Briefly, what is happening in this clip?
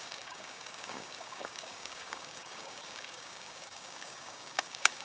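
Wood campfire crackling: a steady hiss with a dozen or so sharp pops and cracks scattered through, some in quick pairs.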